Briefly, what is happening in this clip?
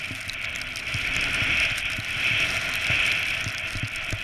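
Snow hissing steadily under a downhill run through deep fresh powder, with wind rushing over the camera and frequent low thuds from bumps in the snow.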